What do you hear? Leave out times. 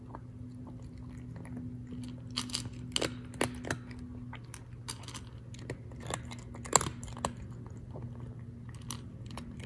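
A cat eating dry kibble from a bowl: irregular crisp crunches as it bites and chews the pellets, over a steady low hum.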